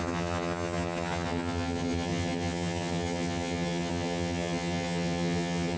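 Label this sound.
rushing noise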